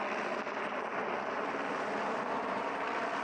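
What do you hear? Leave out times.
Helicopter in flight, a steady engine and rotor noise that holds at a constant loudness.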